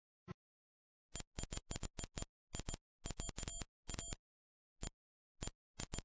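A string of about twenty short, sharp, high-pitched ringing tones, all alike, coming at irregular intervals with dead silence between, starting about one and a half seconds in.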